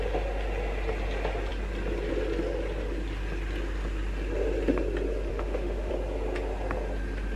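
OO gauge model train running along the layout: a steady motor hum with a few scattered light clicks of wheels over the rail joints.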